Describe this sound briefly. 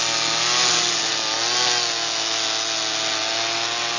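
Husqvarna 323R two-stroke brushcutter running at high revs, its engine pitch dipping and recovering over and over as the cutting head works through tall, dense dandelions and couch grass.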